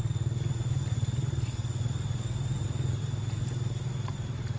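A small engine running steadily at idle, a low even hum with rapid pulsing, with a faint steady high whine over it that stops near the end.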